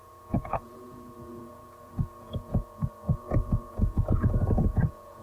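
Steady electrical hum with a run of dull knocks and thumps over it: a pair early, a few scattered ones, then a quick cluster about three and a half seconds in, and one more near the end.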